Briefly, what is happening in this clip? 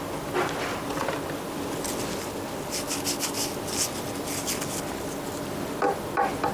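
Reed diffuser sticks handled at the diffuser bottle.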